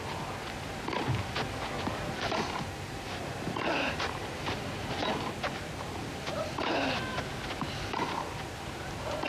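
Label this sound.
tennis ball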